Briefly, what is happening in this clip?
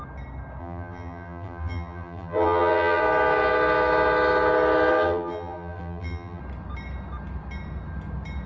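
Norfolk Southern light engine move of four diesel-electric locomotives, led by AC44C6M 4288, passing close by while the lead locomotive sounds its multi-chime air horn in a salute.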